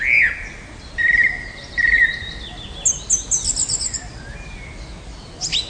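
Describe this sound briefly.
Birds chirping over wind buffeting the microphone in an open safari jeep.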